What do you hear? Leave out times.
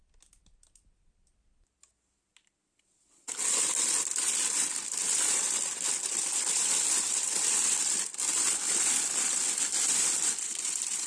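Hands pulling open a heavily taped, battered cardboard box, a long stretch of crinkling and rustling.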